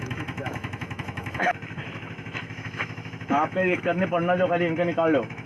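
A vehicle engine running steadily in the background, with a single sharp knock a little under one and a half seconds in. Voices call out for about two seconds, starting about halfway through.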